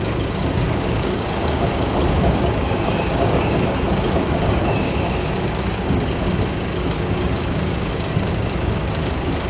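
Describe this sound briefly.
Kashima Rinkai Railway 6000-series diesel railcar under way, heard from inside the passenger cabin: a steady engine drone mixed with wheel and rail noise.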